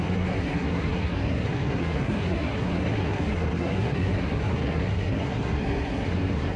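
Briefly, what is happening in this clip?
Steady wind rumble on the microphone outdoors, heavy in the low end, with a few faint clicks.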